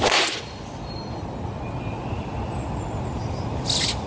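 Golf club striking a ball off a driving-range mat: one sharp crack about a third of a second in. A fainter click comes near the end.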